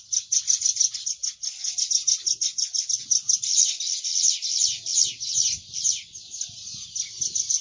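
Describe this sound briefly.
Baya weaver colony chattering: a dense, continuous wash of rapid, high chirps from many birds at once.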